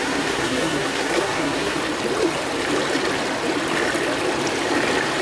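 Steady wash of creek water, with water swirling through a plastic gold pan as gravel and black sand are panned down; two faint ticks about a second apart.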